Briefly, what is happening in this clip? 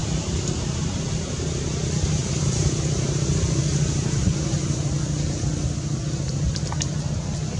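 Steady low mechanical hum, like an engine running, over a constant hiss.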